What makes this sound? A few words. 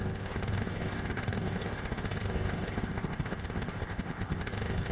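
scooter exhaust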